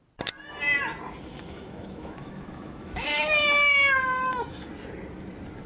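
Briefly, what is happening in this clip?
Tabby cat meowing.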